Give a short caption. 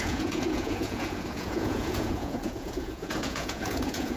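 Domestic pigeons cooing in a loft, the low calls coming in repeated bouts.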